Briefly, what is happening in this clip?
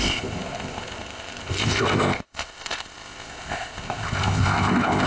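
Underwater water noise.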